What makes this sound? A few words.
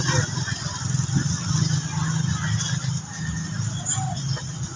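motorcycle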